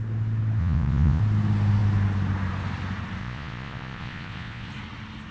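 A passing vehicle's engine: a low steady hum with a hiss over it, swelling to its loudest a second or two in and then slowly fading away.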